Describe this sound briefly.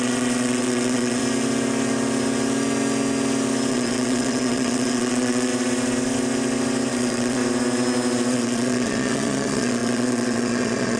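Electric motors and propellers of an FPV model aircraft heard from its onboard camera: a loud, steady pitched whine.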